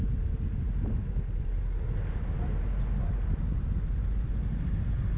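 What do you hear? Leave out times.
Wind buffeting the microphone of a camera mounted outside on a moving car, over a steady low rumble of the car and road.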